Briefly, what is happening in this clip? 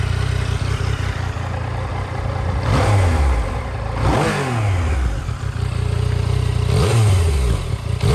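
2017 Yamaha MT-09's 847 cc three-cylinder engine idling.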